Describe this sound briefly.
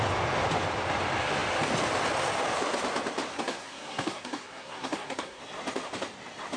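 Freight train of container wagons passing at speed over jointed rail.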